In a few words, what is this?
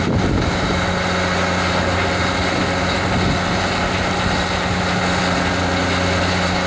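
jaw crusher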